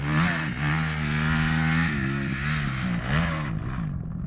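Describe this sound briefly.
Motocross bike's engine revving as it rides the dirt track, its pitch climbing and dropping again and again as the throttle opens and closes.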